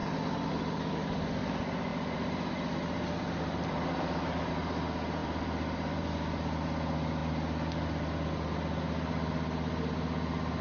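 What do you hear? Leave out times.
Steady low machine hum of a CNC router installation running, with no cutting heard.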